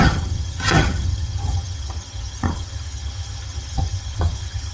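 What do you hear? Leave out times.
Chef's knife chopping carrots on a plastic cutting board: sharp knocks of the blade striking the board.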